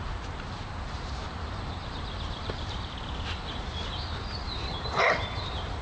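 A dog barks once, short and loud, a little over three-quarters of the way through, over a low steady background rumble.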